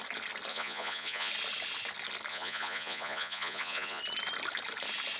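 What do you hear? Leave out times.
Steady rush of running water, like a tap or small trickle pouring.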